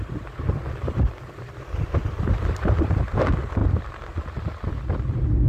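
Road noise inside a moving car: low tyre rumble and hiss with irregular knocks and thumps, growing louder and steadier near the end.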